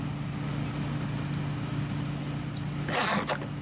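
A zipper on a vinyl soft-top window is pulled partway closed in two quick noisy pulls near the end, over a steady low hum.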